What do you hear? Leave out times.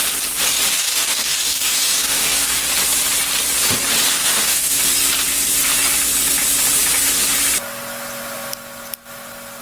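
Steady sizzling hiss from a homemade kitchen still heating herbs and water on the stove, over a low steady hum.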